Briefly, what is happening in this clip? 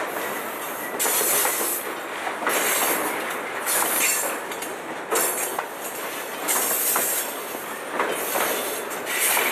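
Freight train cars, centerbeam lumber flatcars and boxcars, rolling past close by. The wheels knock irregularly over the rail joints, with frequent bursts of high-pitched squeal.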